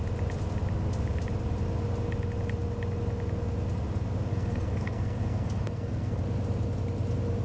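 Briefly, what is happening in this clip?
Intercity bus heard from inside the cabin: a steady engine hum.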